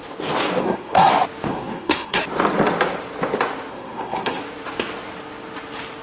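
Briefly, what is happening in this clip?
Plastic push-pin clips being snapped into the bottom edge of a car's rocker molding by hand.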